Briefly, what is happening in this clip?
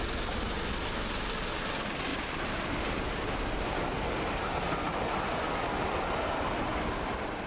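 LNER A1 Pacific steam locomotive Tornado working hard up a gradient with its train, its exhaust and running loud as it approaches.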